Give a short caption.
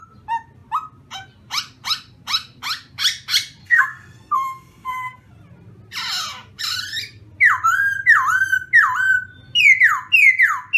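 Caged khướu mun laughingthrush singing loudly: a long run of varied whistled phrases, mostly quick falling slurred notes in groups of three or four, broken by a fast rattling series and a sweeping call.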